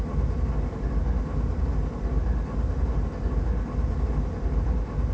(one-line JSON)
{"title": "Freight Engine, Memorial Park, Houston, TX - Freight Engine", "date": "2013-03-23 03:20:00", "description": "Idling iron beast, doing what it does.\nCA14 omnis (spaced)> Sony PCM D50", "latitude": "29.77", "longitude": "-95.45", "altitude": "23", "timezone": "America/Chicago"}